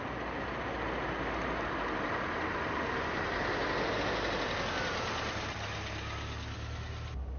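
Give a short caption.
A car approaching and growing louder, with brief high squeaks near its loudest point.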